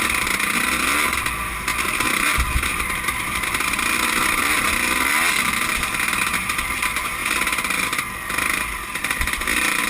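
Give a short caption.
Dirt bike engine revving up and down over and over as the throttle is worked on a rough, rocky trail, heard close up from the bike itself, with occasional knocks from the bike hitting rocks.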